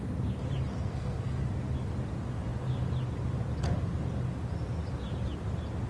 Rue de lArmide, La Rochelle, France - P@ysage Sonore - Landscape - La Rochelle COVID Flight of semi distant bells 9h
Bus, cars, pedestrians and at 4 ' > 9 o'clock, and flight of bells
4 x DPA 4022 dans 2 x CINELA COSI & rycote ORTF . Mix 2000 AETA . edirol R4pro